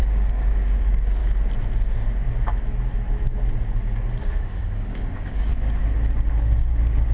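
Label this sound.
truck engine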